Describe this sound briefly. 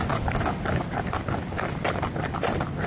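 A hand-held stone grinding and tapping against a stainless steel bowl, mixing red ochre earth and shark liver oil into a paint paste.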